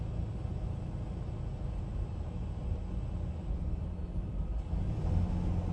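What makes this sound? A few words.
car interior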